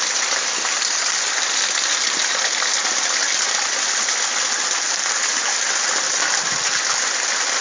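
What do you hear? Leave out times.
Heavy rain falling steadily, with water gushing from a drainpipe spout, as one loud even hiss.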